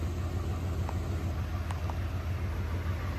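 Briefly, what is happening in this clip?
1997 Ford F-350's 460 cubic-inch (7.5 L) V8 running at a steady idle, a low, even sound with no revving.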